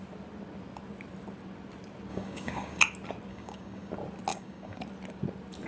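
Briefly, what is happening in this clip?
Close-miked chewing of a mouthful of puri soaked in paneer butter masala: scattered soft clicks and wet mouth sounds. A steady low hum runs underneath.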